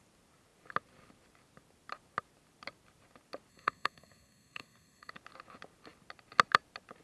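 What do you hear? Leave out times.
Close handling noise on an action camera's microphone.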